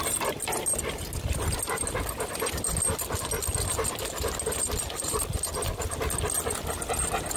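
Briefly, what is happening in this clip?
Labrador retriever panting hard as it runs on a leash alongside a bicycle, over steady wind and tyre noise.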